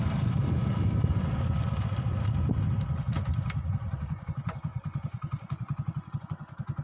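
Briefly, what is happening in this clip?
Motor vehicle, likely a motorcycle, running steadily while on the move, with road and wind noise.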